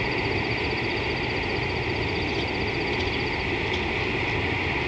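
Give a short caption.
Savanna outdoor ambience.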